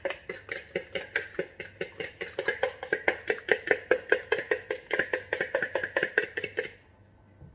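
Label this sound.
whisking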